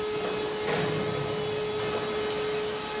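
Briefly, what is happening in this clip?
Foundry floor machinery noise.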